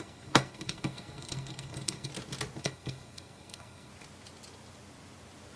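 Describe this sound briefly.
Small screwdriver driving a laptop's battery retaining screws into the chassis.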